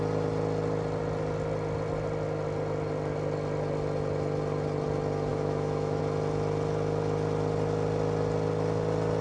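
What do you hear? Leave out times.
Triumph Bonneville T214's air-cooled parallel-twin engine running steadily at cruising speed through a TOGA aftermarket exhaust, heard while riding.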